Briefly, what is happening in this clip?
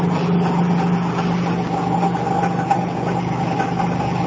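PE film agglomerator running, its motor and rotor blades spinning in the drum as plastic film is fed in: a steady machine drone with a low hum and a fainter higher whine.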